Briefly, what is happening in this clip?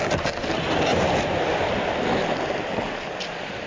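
A kayak hull scraping and grinding over frozen ground as it is dragged up the shore: a continuous rough scrape full of small clicks and crackles, dipping slightly a couple of times.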